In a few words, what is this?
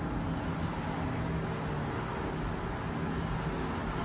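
background noise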